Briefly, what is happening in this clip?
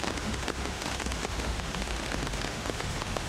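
Heavy rain falling steadily: a dense hiss dotted with many sharp drop hits close by, over a low rumble.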